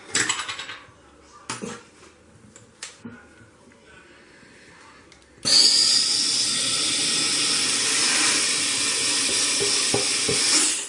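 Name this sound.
steam cleaner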